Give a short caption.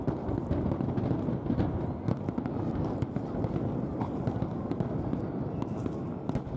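Fireworks display: aerial shells bursting in a rapid series of bangs over dense crackling.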